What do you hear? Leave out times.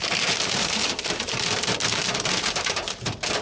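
Hail and rain drumming on a car's roof and windscreen, heard from inside the cabin.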